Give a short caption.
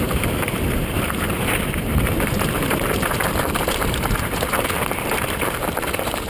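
Mountain bike rolling down a loose gravel trail, its tyres crunching and the bike rattling over stones, with wind rushing over the helmet camera's microphone.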